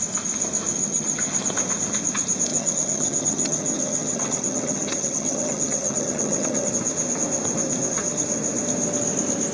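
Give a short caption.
A continuous high-pitched insect trill.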